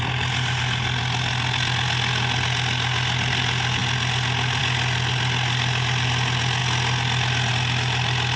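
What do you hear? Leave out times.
Swaraj 744 tractor's three-cylinder diesel engine running at a steady speed, driving a tractor-drawn straw reaper through wheat stubble.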